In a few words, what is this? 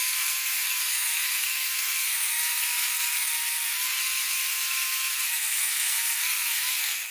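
magnetic drill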